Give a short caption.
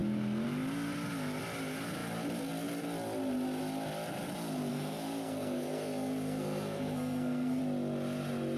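Mega truck engines revving hard under load as the trucks run a dirt hill-and-hole course.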